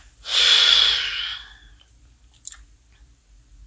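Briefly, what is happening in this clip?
A person breathing heavily close to the microphone.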